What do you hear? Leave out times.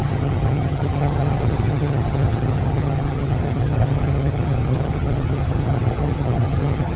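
Light aircraft's engine and propeller droning steadily, heard from inside the cockpit during approach and landing.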